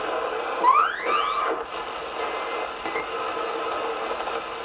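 CB radio receiver hissing with static through its speaker. About a second in, a whistling tone slides quickly upward.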